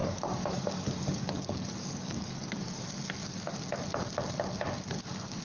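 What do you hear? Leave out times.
Brain masala frying over high heat, sizzling steadily as it is roasted down in ghee. A wooden spatula stirs it with quick, irregular strokes that click and scrape against the pan, with a couple of short lulls in the stirring.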